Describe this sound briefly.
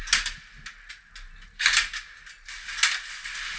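Airsoft guns firing single shots.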